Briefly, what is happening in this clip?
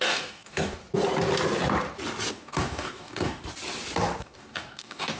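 Packaged drinks (plastic bottles, cans and paper cartons) and cardboard boxes being handled: quick runs of close knocks, taps and thuds as items are dropped into a box and stacked.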